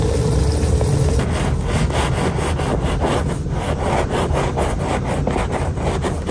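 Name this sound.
bread knife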